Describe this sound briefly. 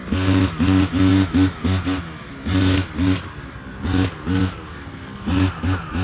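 Brush cutter's small engine revving up in short bursts of throttle and dropping back between them, as it cuts grass and weeds.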